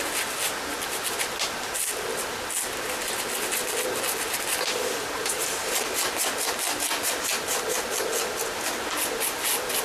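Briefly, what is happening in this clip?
Crisp scraping and scratching on a dry, flaky scalp as dandruff flakes are loosened and lifted.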